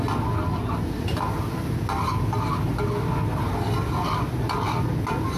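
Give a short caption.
Flat metal spatula scraping, tapping and stirring across a large steel tawa griddle, in irregular strokes with short metallic rings, as chicken pieces fry in sizzling oil. A steady low hum runs underneath.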